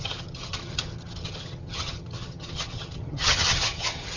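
Pepper mill grinding black peppercorns: a run of short gritty crackles, loudest in a burst near the end.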